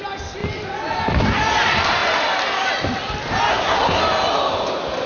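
A heavy thud about one and a half seconds in as a fighter is slammed onto the cage canvas, with a few smaller thuds around it. The crowd shouts and cheers loudly after the slam.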